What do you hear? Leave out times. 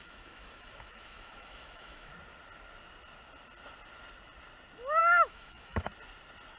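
Rushing, muddy floodwater of a small creek heard from an open canoe running it, a steady wash of moving water.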